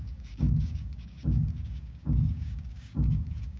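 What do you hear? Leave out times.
Felt-tip marker writing on paper.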